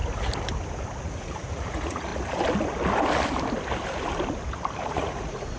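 Shallow creek water running and lapping, with a louder swell of splashing about three seconds in.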